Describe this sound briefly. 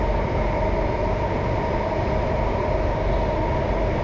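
Singapore MRT train running between stations, heard from inside the car.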